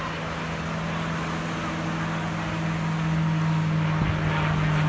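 P-51 Mustang's V12 piston engine and propeller droning steadily in flight, growing louder as the plane approaches.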